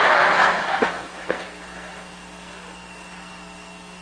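Audience reaction to a joke, a noisy crowd sound that dies away within about a second and a half. After it there is quiet with a steady electrical hum.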